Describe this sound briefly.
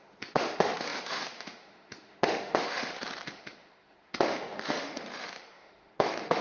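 Consumer category 2/3 fireworks going off.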